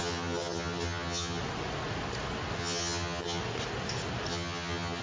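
A metal spoon scraping and clicking irregularly against a stainless steel mixing bowl as a thick ground-meat mixture is stirred, with a sharper click about three seconds in.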